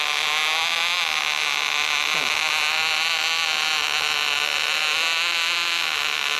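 Vintage OK Cub .049 two-stroke glow engine buzzing steadily on a radio-controlled glider in flight, its pitch wavering slightly up and down. It is a gummed-up motor.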